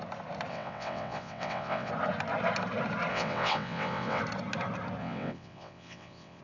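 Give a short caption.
An open-end spanner working the rusty nuts and bolts of an old chain link fence machine.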